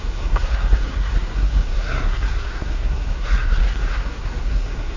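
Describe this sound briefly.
Canoe paddle strokes in lake water.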